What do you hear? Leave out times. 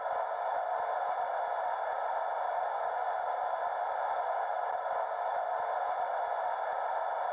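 DCC sound decoder in a model Class 91 electric locomotive, playing recorded Class 91 sounds through its small speaker: a steady hum and whine with several held tones, holding the same pitch throughout.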